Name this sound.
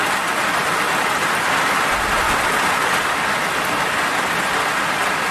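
rain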